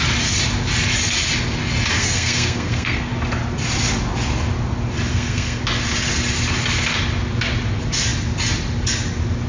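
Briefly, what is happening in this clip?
Marker pen tip rubbing and dabbing on paper.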